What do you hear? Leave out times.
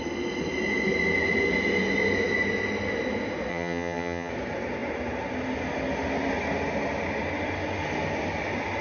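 Electric multiple-unit train moving off past the platform, gathering speed.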